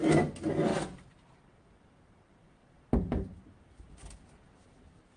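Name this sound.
helmet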